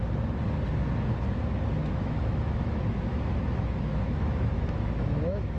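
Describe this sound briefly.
Loud, steady machine drone with a low rumble and a faint hum, unchanging throughout.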